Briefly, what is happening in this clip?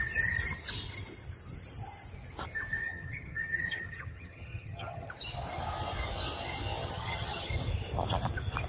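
Outdoor ambience.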